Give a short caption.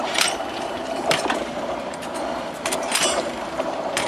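Irregular sharp metallic clanks and clicks of rail fastening clips and hand tools being worked on a steel track, over the steady drone of an engine running.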